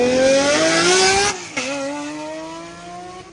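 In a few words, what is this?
sports car engine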